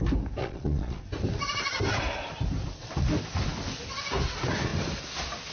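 A goat bleats once, a wavering call about one and a half seconds in, over the rustle of straw being spread and a few dull knocks as it is packed into the stall.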